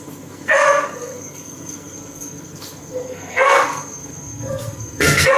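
A dog barking a few times, short separate barks spaced one to three seconds apart.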